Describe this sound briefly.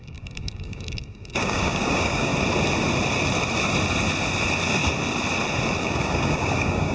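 Sea surf washing and breaking over seaweed-covered intertidal rock.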